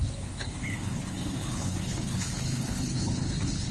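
Sumitomo excavator's diesel engine idling with a low, steady chug, its note steadying about a second in.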